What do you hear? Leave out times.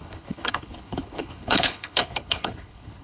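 Small hard plastic miniature dishes and cups clicking and clattering as they are handled, set down and knocked together. There are scattered light clicks.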